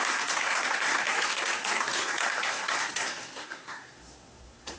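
Audience applauding: dense clapping that thins and dies away about four seconds in, followed by a single knock near the end.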